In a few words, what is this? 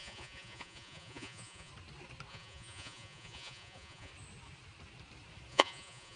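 ambience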